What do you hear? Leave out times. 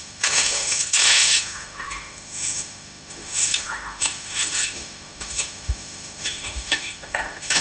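A small metal hand trowel scraping and grating across a concrete floor in short, irregular strokes as sand, soil and chicken manure are mixed.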